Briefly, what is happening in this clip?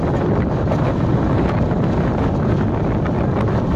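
Wind buffeting the microphone: a steady rushing noise with a heavy low rumble and no distinct events.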